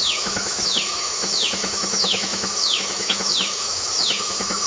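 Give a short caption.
Dusk forest insect chorus: a steady high-pitched drone.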